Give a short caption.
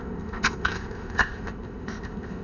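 Scissors snipping through a cardboard matchbox to cut out its striker strip.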